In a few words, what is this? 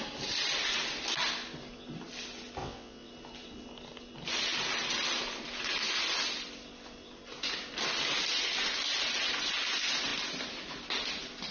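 leaves rustling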